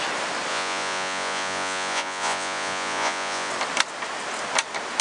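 Steady rushing hiss of strong wind outdoors. About two seconds in, it is joined by a scattering of small sharp clicks, roughly seven or eight, spread over the last few seconds.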